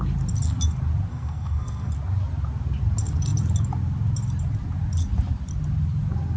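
Light metallic jingling of a dog's collar tags in short clusters, several times, as the dog moves its head over a tennis ball. Under it runs a steady low rumble.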